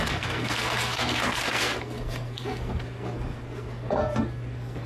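Plastic bags rustling and crinkling for about two seconds as meal-kit ingredients are pulled out, then quieter handling with a few light knocks and clinks of kitchenware.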